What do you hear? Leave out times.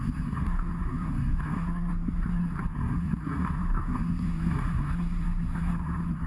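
Steady rushing noise of a mountain bike being ridden in heavy rain, picked up by a camera mounted on the bike: wind on the microphone over a low, even rumble.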